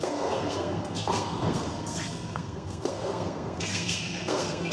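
Tennis rally: sharp racket strikes on the ball, a few seconds apart, with fainter hits and bounces between, each ringing on in a large indoor hall over a steady low hum.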